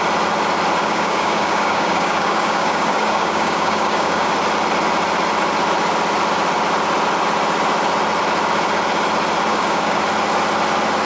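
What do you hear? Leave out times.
The power-unit engine of a Frick 00 circular sawmill running steadily at a constant speed, with the saw out of the cut.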